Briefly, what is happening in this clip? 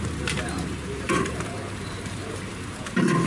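Metal cooking utensil clicking and knocking on a barbecue grill's grate: a few light, separate clicks.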